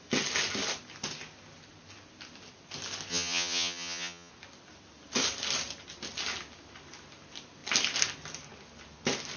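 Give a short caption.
Clear plastic film crinkling and rustling in irregular bursts as hands roll a cherry-filled strip of dough on it.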